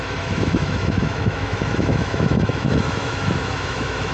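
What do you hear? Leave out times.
Diesel engines of tipper trucks and hydraulic excavators running at a sand pit, a steady drone with a few held tones.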